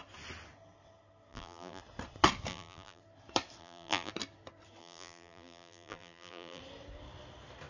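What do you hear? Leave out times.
Handling noise: soft rustling of bedding and a DVD case, with a handful of sharp clicks and knocks.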